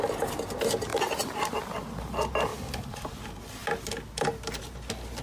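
Wires and plug-in terminal connectors being handled inside a sheet-metal controller box: scattered light clicks, rustles and taps, with two sharper knocks about three and a half seconds in.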